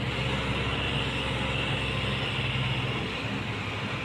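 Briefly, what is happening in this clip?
Diesel farm tractor engines working under heavy load, pulling trailers stacked with sugarcane through mud, with a steady low engine drone.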